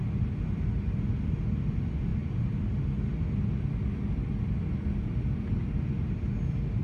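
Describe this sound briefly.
Steady cabin noise of a Boeing 737-900ER in flight, heard from a window seat over the wing: the low rumble of the CFM56-7B engines and airflow, with a faint steady hum.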